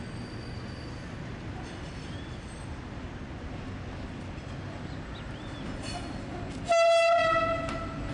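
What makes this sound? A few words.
train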